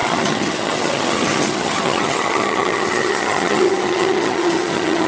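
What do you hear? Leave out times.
Keihan Electric Railway electric commuter train (formation 1505) rolling past on a curve, its wheels clacking over rail joints.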